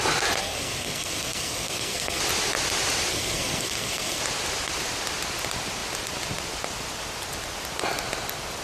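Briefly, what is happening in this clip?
Small fire of split kindling crackling: irregular sharp pops and snaps over a faint steady hiss.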